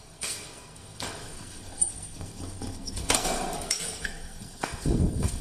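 Footsteps on stairs, then a metal tower bolt on a wooden door is slid back with a clatter and the door is pushed open. Near the end there is a low rumble of wind on the microphone.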